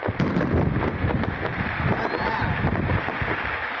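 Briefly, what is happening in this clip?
Aerial fireworks going off: a quick run of bangs and crackling pops, one after another, over a continuous low rumble.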